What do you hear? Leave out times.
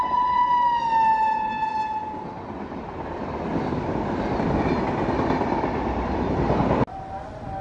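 Electric locomotive's air horn held as it passes at speed.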